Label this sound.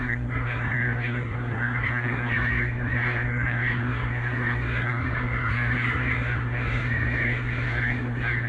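birds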